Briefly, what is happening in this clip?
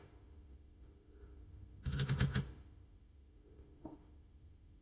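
Tools and parts handled on a wooden workbench: a few knocks and clatters as screwdrivers are set down.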